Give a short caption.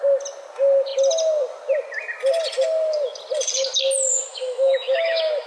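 Several birds calling together in forest.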